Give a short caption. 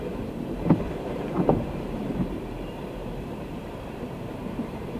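Freight train of tank cars rolling past with a steady rumble.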